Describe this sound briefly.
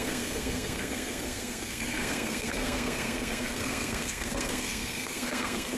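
Mountain bike riding on a forest trail: wind rushing over the microphone and tyres rolling over dirt and rock, with a steady buzz that cuts out briefly several times.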